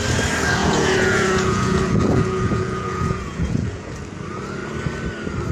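Street traffic: a motor vehicle passes close by, its engine and tyre noise swelling about half a second in and then fading as its pitch drops, with more engines running in the street behind.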